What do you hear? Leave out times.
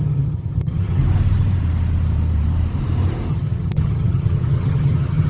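Side-by-side UTV engine running under load on a trail ride, its pitch rising and falling with the throttle.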